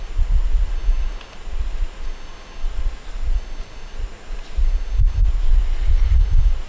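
Low, uneven rumble of microphone background noise, with no speech and no distinct events.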